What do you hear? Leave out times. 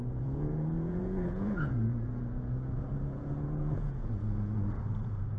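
Sports car's engine and exhaust heard through an open window, pulling hard up a twisty road.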